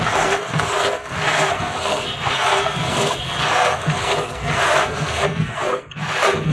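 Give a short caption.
Kulfi moulds and ice grinding and scraping against each other inside a burlap-wrapped clay pot as it is worked back and forth by hand, in repeated rough strokes. This churning in ice is how the kulfi is set without a machine.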